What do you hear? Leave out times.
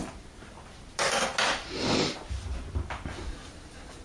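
Plastic and glass kitchen items (medicine bottles, a sippy bottle, a pink plastic cup and lid) handled and set down on a worktop: scattered clatters and knocks, with quick runs of clicks, between quiet gaps.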